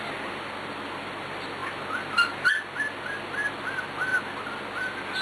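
Three-week-old Pembroke Welsh corgi puppy whining: a run of short, high, squeaky cries, about three a second, starting about one and a half seconds in. Two sharp clicks come about two and a half seconds in, over a steady hiss.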